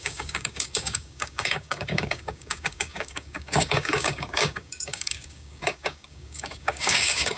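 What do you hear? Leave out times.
Irregular small clicks and rattles of a cockatiel pecking at pellets in a ceramic food dish.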